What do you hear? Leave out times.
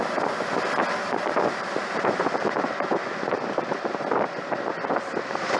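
Cabin noise inside a Scania OmniCity single-decker bus on the move: a steady engine and road drone with loose panels and fittings rattling.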